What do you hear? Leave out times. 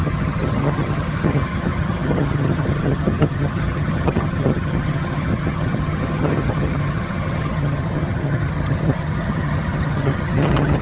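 Motor scooter's small engine running steadily at cruising speed, with road and wind noise.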